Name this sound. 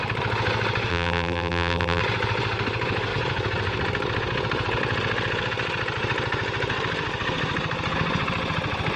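hand tractor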